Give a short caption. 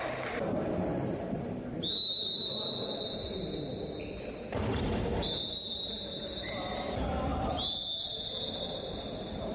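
Handball game in a sports hall: the ball bouncing on the wooden court, with players' shouts.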